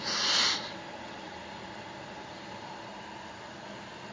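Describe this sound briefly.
Steady mechanical whine and hum in an underground light-rail station, several tones drifting slowly in pitch.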